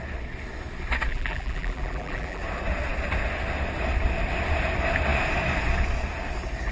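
Mountain bike rolling down a dry dirt trail: wind buffeting the helmet or bike camera's microphone over the rumble of the tyres on the ground, with a few sharp rattles as the bike hits bumps.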